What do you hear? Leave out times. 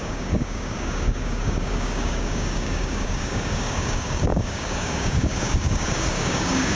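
Wind buffeting the microphone from a moving vehicle, a steady rushing noise with irregular low gusts, over the vehicle's road noise.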